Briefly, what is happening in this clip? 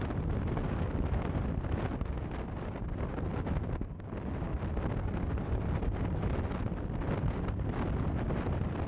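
Wind rushing over the microphone of a motorcycle-mounted camera at highway speed, over the steady low drone of the touring motorcycle's engine.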